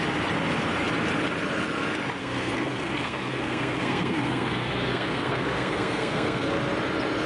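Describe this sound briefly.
Komatsu and Cat hydraulic excavators running as their buckets and thumbs tear through demolition rubble, with a steady machine noise over scattered crunching and snapping of wood and debris.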